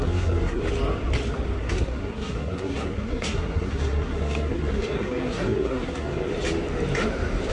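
Outdoor street ambience while walking: a steady low rumble of wind on the phone's microphone, a faint steady hum, and a few scattered light clicks.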